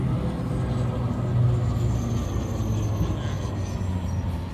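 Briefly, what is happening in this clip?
Engine of a heavy vehicle running as a steady low drone.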